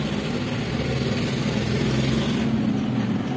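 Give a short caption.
An engine running steadily, its low hum growing slowly louder.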